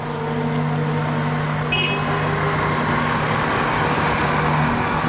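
Town street traffic noise with a low, steady hum under it and a short high beep about one and a half seconds in. The street noise cuts off abruptly near the end, leaving the low hum.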